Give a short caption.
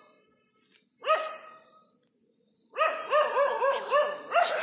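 Dog barking over and over in quick runs of short, high barks and yelps.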